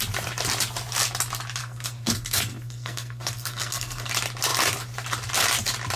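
Plastic-and-foil card pouch crinkling as hands pull it open, a string of irregular crackles with the loudest ones near the end.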